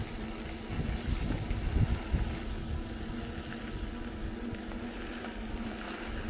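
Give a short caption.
Wind buffeting the microphone of a camera carried on a moving bicycle, a gusty low rumble, over a steady low hum.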